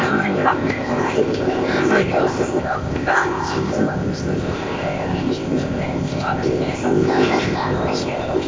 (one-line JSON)
{"title": "Le Tréport, France - Le Tréport funicular", "date": "2017-11-03 15:00:00", "description": "Using the funicular located in the city called Le Tréport. Its a huge funicular using small funny cabins. Everything is free, you can use it as a lift and theres a great view. During this recording, people wait and gradually, we embark in the funicular.", "latitude": "50.06", "longitude": "1.37", "altitude": "25", "timezone": "Europe/Paris"}